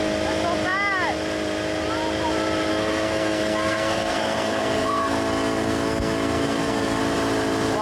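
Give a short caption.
A motorboat's engine running steadily under way, held short of full throttle.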